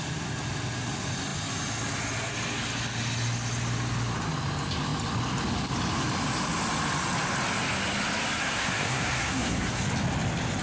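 Heavy trucks' engines running at low speed as they pass close by: a steady low engine hum, with tyre and road noise swelling in the second half.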